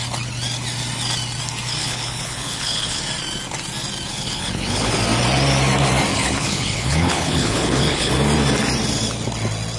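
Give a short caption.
Electric motor and gears of an FMS FCX24 Power Wagon 1/24-scale RC crawler running with a steady low hum.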